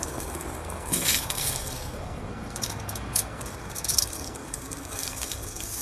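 Salt shaken from a glass jar over duck skewers in several short, rattling bursts.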